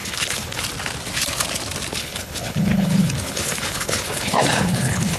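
Dogs playing in snow: a dog gives a short, low vocalisation about three seconds in and a brief one again about a second and a half later, among scattered light footstep clicks.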